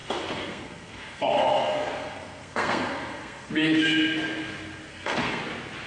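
Feet planting on a hard gym floor about once every second and a half during side-to-side lunges, each thud echoing in a large hall, with a man's voice or breath sounding along with some of the steps.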